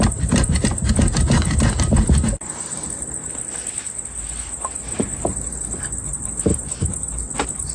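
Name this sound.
kitchen utensils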